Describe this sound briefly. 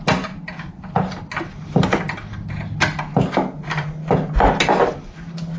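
Scattered clicks and scrapes of hand work at the U-joint access opening of a John Deere 2320 compact tractor, as the area is cleaned out.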